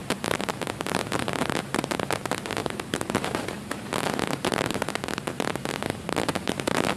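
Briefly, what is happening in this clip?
Crackling static from a faulty audio recording.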